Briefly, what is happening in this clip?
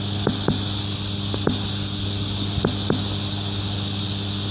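Steady low hum of a small fishing boat's engine running, with six sharp knocks from work aboard scattered through it, two of them in close pairs.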